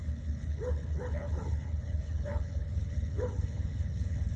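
A pair of CSX diesel locomotives hauling a loaded coal train run past with a steady low rumble. A dog barks and yips about five times over the first few seconds.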